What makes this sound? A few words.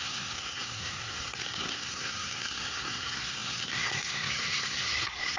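knife chopping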